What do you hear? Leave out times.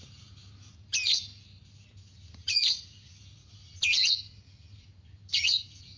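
Lovebird calling.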